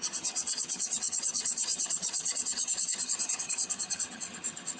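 Sharpie fine-point marker scribbling rapidly back and forth on paper, shading in a solid circle: quick, even, scratchy strokes that thin out near the end.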